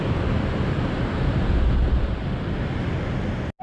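Wind rumbling on the camera microphone, a steady rushing noise heaviest in the low end, which cuts off abruptly about three and a half seconds in; right after it a brief, falling, high voice-like call is heard.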